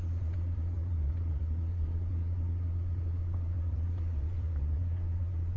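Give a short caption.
Steady low hum with no other events.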